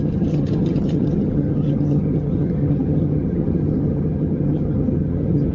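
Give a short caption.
Airbus A319 cabin noise during the climb after takeoff: engines and rushing air heard from inside the cabin as a deep, even rumble with no change in level.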